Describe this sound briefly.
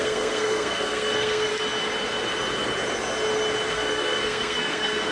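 Hoover FloorMate wet hard-floor cleaner running as it is pushed over a wood floor, its suction motor drawing the wash water back up. It makes a steady rushing noise with a high motor whine.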